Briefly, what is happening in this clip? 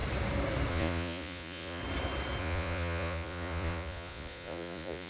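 Crawler bulldozer working soil, its diesel engine running under load with track clatter and faint squealing tones.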